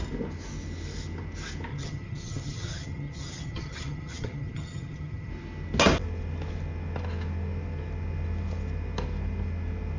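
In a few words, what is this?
knocking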